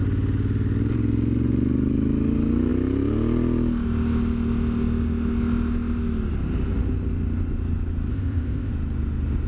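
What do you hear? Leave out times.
Honda Africa Twin CRF1000L's parallel-twin engine pulling on the move.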